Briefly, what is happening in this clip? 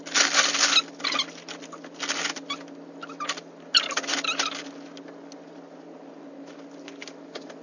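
Clothes and bags being handled, heard as a series of irregular short rustles and crinkles over a steady low hum.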